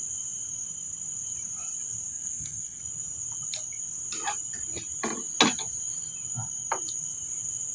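Steady high-pitched insect chorus, crickets or similar, with a few faint light clicks and taps around the middle, the sharpest about five and a half seconds in.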